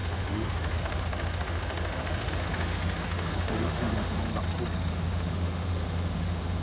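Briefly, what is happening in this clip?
Heavy vehicle's diesel engine idling with a steady, even low hum.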